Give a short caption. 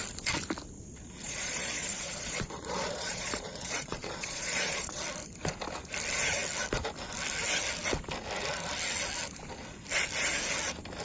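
Fishing reel being cranked to retrieve a lure.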